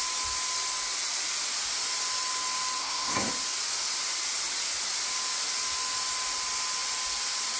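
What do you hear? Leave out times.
Handheld electric paint sprayer running steadily as it sprays paint onto a ceiling: a continuous hiss of spray with a thin steady whine.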